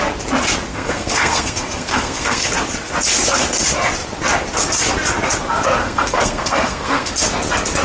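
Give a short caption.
Two bull terriers play-wrestling: dogs panting, with irregular short scuffling sounds.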